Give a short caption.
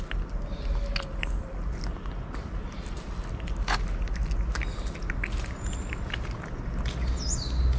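Tabby cat chewing and eating wet cat food from a dish, a run of irregular short wet clicks and smacks.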